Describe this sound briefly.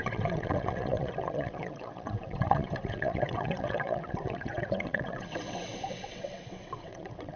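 Scuba diver breathing through a regulator: a short hiss of inhalation.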